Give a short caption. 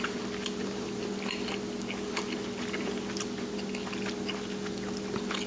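A person chewing a thick-cut, crispy fried bacon slice.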